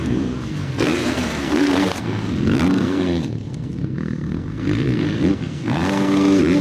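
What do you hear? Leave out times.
Four-stroke motocross bikes revving hard on a dirt track, the engine pitch climbing and dropping again and again with throttle and gear changes as bikes pass close by.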